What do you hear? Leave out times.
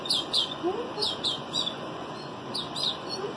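Fledgling canaries chirping over and over in quick, short, high peeps while they are hand-fed from a stick.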